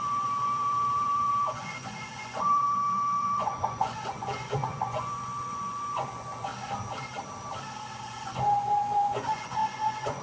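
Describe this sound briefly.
Stepper motors of a small homemade CNC router driving its axes on the new lead screws during a test run at 1800 mm/min.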